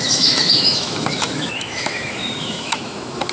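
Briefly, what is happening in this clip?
Forest ambience: scattered bird chirps over a low, steady background rustle, with a few isolated sharp clicks.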